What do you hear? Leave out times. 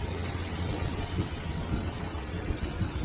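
Standing steam locomotive hissing steam steadily over a low rumble.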